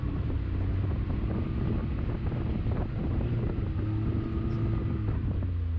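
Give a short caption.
Can-Am Maverick X3 XRC Turbo's turbocharged three-cylinder engine running under load as the side-by-side drives over sand, its pitch rising and falling with the throttle. Wind rushes over the microphone throughout.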